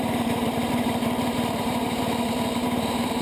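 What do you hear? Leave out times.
International Cub Cadet 80 garden tractor's single-cylinder Kohler engine running steadily under load as the tractor drives along a dirt trail, heard up close. The hum holds an even pitch throughout.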